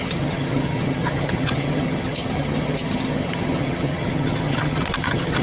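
A few faint clicks and taps as an M.2-to-SATA adapter card is pressed and seated into a laptop's M.2 slot, over a steady low hum.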